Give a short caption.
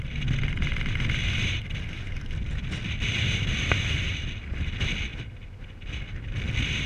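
Wind buffeting the microphone on the open deck of a moving ferry, over a low rumble and a hiss.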